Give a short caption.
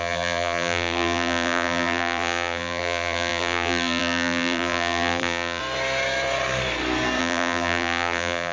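Glow (nitro) engine RC helicopter flying 3D manoeuvres. Its engine and rotor whine swoop down in pitch and climb back up several times.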